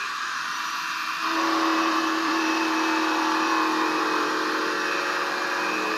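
Small handheld power tool with a bit running steadily against old painted wood, cleaning paint out of a groove in a mantel column; a steady whine over a grinding hiss that gets a little louder about a second in.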